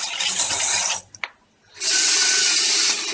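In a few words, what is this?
water tap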